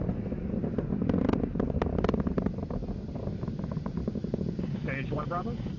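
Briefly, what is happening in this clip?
Falcon 9 first stage's nine Merlin 1D engines heard from far off: a continuous low rumble laced with dense, irregular crackling.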